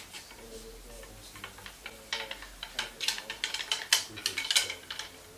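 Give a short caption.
Cleaning rod with a cloth patch on its jag being pushed and twisted through the bore of a 20-bore Beretta Silver Pigeon over-and-under shotgun.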